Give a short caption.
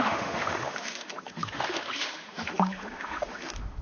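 Kayak paddle dipping and splashing in calm lake water.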